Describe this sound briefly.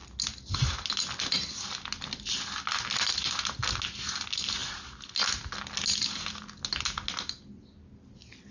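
Broken slate pencil pieces rubbed and stirred by hand on a steel plate.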